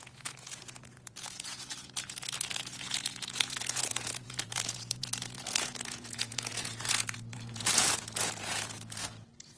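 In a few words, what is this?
paper rustling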